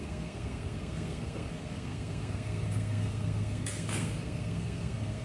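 Window squeegee worked along the bottom of a glass storefront pane, with two quick taps close together about three and a half seconds in, over a steady low hum.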